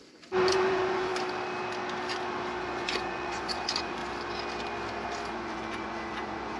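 A motor-driven machine starts abruptly about half a second in and runs steadily with a constant hum and hiss, its pitch sagging very slightly. A few light clicks sound over it midway.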